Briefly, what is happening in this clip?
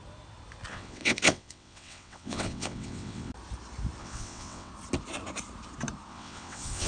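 Cardboard compressor box being opened by hand with side cutters.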